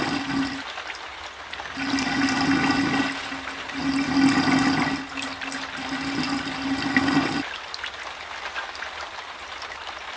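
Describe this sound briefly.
Floodwater gushing and gurgling up out of a street drain, with a low pitched drone pulsing on and off.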